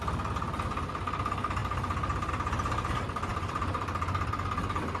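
Small diesel tractor engine running with a fast, steady clatter, heard up close from the driver's seat.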